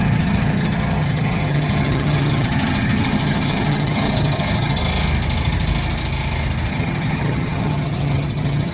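Iveco Daily van's engine idling steadily.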